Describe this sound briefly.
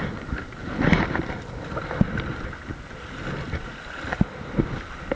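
Wind buffeting the microphone over the splash of paddle strokes as a fishing kayak is paddled into the beach.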